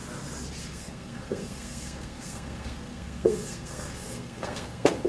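Marker pen writing on a whiteboard: faint scratchy strokes, with three short light knocks along the way.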